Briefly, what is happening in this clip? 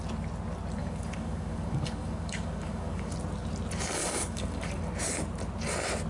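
Close-miked eating sounds: fried egg noodles slurped and chewed.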